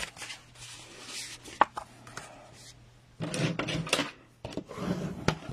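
White card stock being handled on a tabletop: scattered light taps and paper clicks, then paper rubbing, with a bone folder worked over the card, about three seconds in and again near the end.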